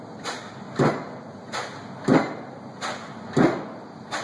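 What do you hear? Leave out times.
Air hammer driving a fiberglass composite (FRP) fender pile.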